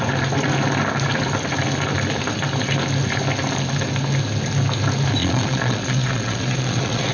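Thick radish curry simmering in an iron kadhai on a gas burner, a steady bubbling and light crackling, with a steady low hum underneath.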